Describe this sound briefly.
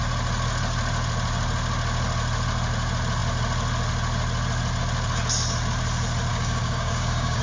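Mk48 narrow-gauge diesel locomotive's engine running steadily at low speed, a low even hum. A few short sharp hisses and one brief pitched blip break in over it.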